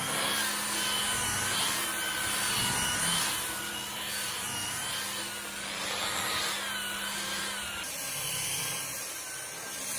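Angle grinder fitted with a sanding disc, sanding a wooden tabletop: a motor whine that wavers up and down in pitch as the disc is pressed and moved, over the rough scratching of the abrasive on the wood. It starts abruptly under half a second in.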